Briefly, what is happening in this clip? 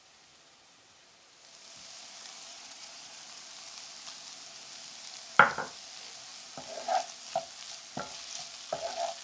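Diced butternut squash and onion sizzling in a nonstick frying pan, with a wooden spatula scraping and tapping against the pan as it is stirred.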